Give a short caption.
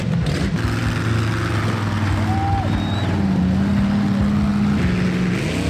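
Monster truck engine running at high revs, its pitch rising and falling as the truck crosses the junk cars and the dirt track.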